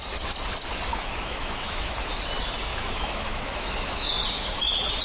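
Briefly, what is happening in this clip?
Birds calling and singing on and off, with many short high chirps and a few quick falling notes, over steady outdoor background noise.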